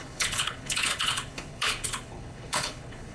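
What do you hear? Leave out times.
Computer keyboard typing.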